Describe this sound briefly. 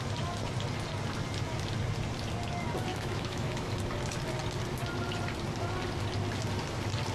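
Hot oil sizzling steadily in a deep fryer as vegetable kakiage tempura fries in metal rings, over a steady low hum.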